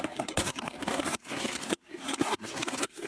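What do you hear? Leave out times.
Die-cast toy cars being rolled along a hard ledge and dropped into a plastic bin, one after another.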